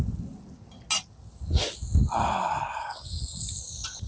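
Metal tongs clicking and clinking against the charcoal grill and a steel plate as grilled meat is moved, with a short ringing clink about two seconds in. Underneath is a gusty low rumble of wind on the microphone.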